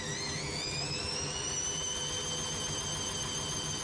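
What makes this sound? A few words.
washing machine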